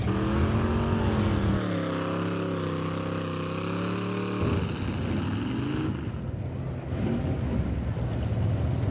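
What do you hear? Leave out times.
Pickup truck engines revving hard as the trucks drive through a mud pit, the pitch climbing and dropping as the throttle is worked, over the noise of tyres churning through mud and water.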